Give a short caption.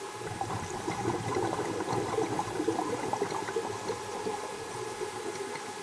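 Scuba diver's exhaled air bubbling and gurgling, heard underwater: air pushed out through the nose to clear a flooded mask, along with regulator exhaust.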